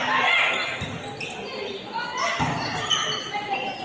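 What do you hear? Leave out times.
A volleyball being struck during a rally.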